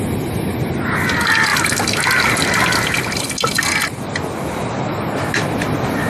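Coconut milk splashing and dripping into a clay pot as grated coconut is squeezed by hand, for about three seconds. A sharp click comes near the end of the splashing and another about two seconds later.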